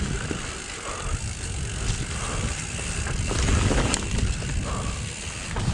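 Mountain bike rolling along a dirt trail: a steady rumble of tyres and wind, with scattered knocks and rattles from the bike over rough ground.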